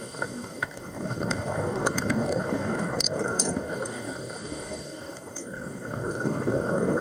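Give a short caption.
Scuba divers breathing through their regulators underwater.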